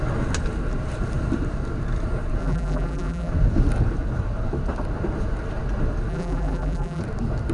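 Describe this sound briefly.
E231 series electric train running, heard from inside a cab at the coupling between two units.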